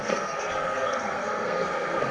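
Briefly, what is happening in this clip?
Dubbed railway ambience, not sound from the model: a train's steady hum and rushing noise growing slowly louder, with small birds chirping high above it in short bursts.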